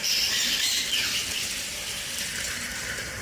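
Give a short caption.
Garden hose spray nozzle hissing as it sprays water onto the potting mix and leaves of potted plants.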